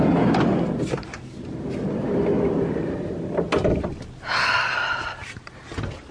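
Camper van's sliding side door rolling along its track, with a sharp knock just after three and a half seconds in.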